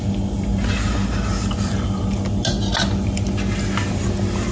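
Spatula scraping cake batter out of a stainless steel mixing bowl into a baking dish, with two sharp clicks of the utensil on the metal bowl about two and a half and three seconds in.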